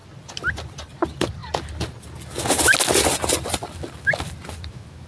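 Young teetar (francolins) scratching and pecking in dry, crumbly soil, with many small clicks and crackles of earth, and a few short rising chirps. Near the middle comes a louder rustle of feathers in the dirt with a high call over it.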